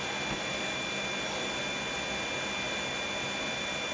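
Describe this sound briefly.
Steady high whine and rush of an AH-64E Apache helicopter's gas turbine running on the ground.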